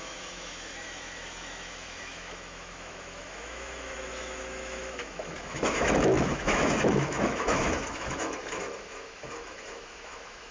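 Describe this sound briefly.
Diesel engine of a log-grapple wheel loader running steadily as it works up to a loaded log truck, its pitch shifting a little.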